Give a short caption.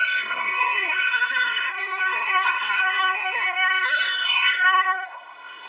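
Sirens of Dutch Mercedes-Benz ambulances on an urgent run, mostly the two-tone horn alternating between a high and a low pitch.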